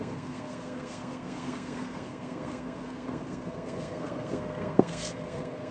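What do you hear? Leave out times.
In-cab noise of a Rivian R1T electric pickup crawling along a rutted dirt trail: a steady low hum and rumble.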